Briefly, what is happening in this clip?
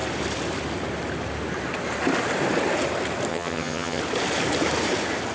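Ocean surf washing onto the beach.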